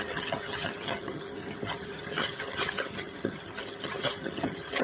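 Wire whisk stirring flour into a wet egg-and-yogurt mixture in a plastic bowl: irregular scraping and tapping strokes against the bowl, with one sharp knock near the end. A faint steady hum runs underneath.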